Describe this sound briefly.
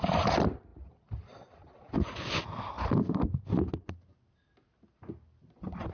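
Handling noise on a phone's microphone.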